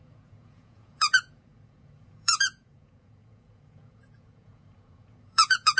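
High-pitched squeaks in quick pairs: two about a second in, two more a second later, then a run of four near the end.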